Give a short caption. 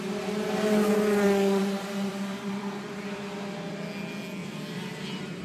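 A pack of 125 cc two-stroke racing karts passing at speed.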